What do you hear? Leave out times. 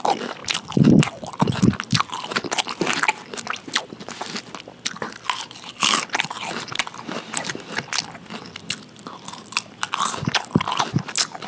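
Mouthfuls of Caesar salad bitten and chewed close to a microphone.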